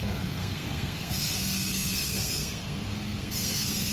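A steady low mechanical hum, with a loud hiss that starts about a second in and stops about two seconds later.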